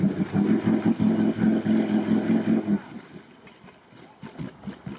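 SUV engine revving hard under load as it strains to pull through deep mud, then dropping back suddenly about three seconds in. Quieter splashing and clicking follow.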